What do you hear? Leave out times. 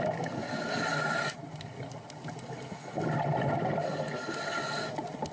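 Underwater scuba breathing through a regulator.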